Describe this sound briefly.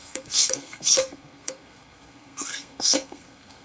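Small clicks and scrapes from handling an aluminium mini bike pump, its threaded hose connector being twisted at the pump head.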